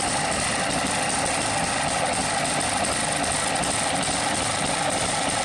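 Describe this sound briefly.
Small model hit-and-miss engine running steadily, belted to an antique pencil sharpener.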